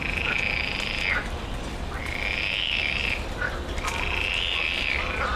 Moorlinse, Buch, Berlin - S-Bahn, frogs, geese
after the rain at Moorlinse pond, frogs and geese, a S-Bahn passing by, distant traffic noise from the Autobahn
(SD702, Audio Technica BP4025)